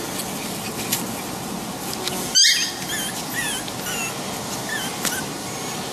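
Pomeranian puppy giving one short, loud, high yelp about two and a half seconds in, followed by several faint high whimpers.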